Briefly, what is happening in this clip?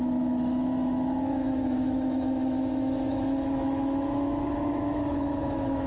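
Brushless motors of a 6S six-inch FPV quadcopter (T-Motor F80 Pro 1900KV, spinning Gemfan 5042 propellers) giving a loud, steady whine at cruising throttle, wavering slightly in pitch.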